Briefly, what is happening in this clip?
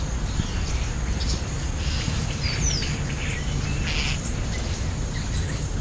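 A flock of European starlings calling at a food pile: scattered short whistles, squeaks and chatter, some sliding up and some down in pitch.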